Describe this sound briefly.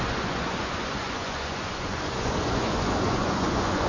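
Storm surf in gale winds: waves breaking and washing on the shore.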